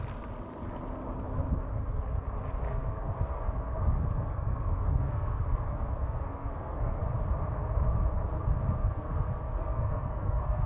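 Riding noise from a RadRover Step-Thru electric fat-tire bike: low wind rumble on the microphone and tyres rolling on the trail, with a faint steady hum.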